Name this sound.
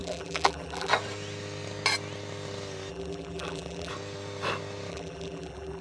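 machine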